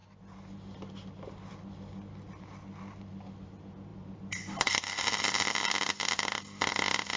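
MIG welder arc crackling and sizzling as a plug weld is burned through a steel car sill panel, starting about four seconds in after a low steady hum. The weld is held on longer than usual to get good penetration into a rib behind the sill.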